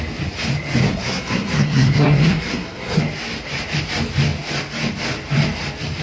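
Hand scrubbing on the grimy metal side panel of a gas cooker, in repeated back-and-forth rubbing strokes.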